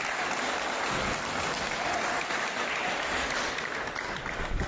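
A group of people clapping steadily, the applause thinning into scattered claps near the end.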